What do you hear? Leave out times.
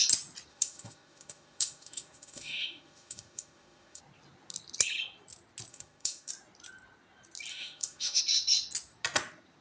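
Philippine peso coins clinking against each other in the hands as they are counted one by one: an irregular run of short metallic chinks, with a few sharper clicks.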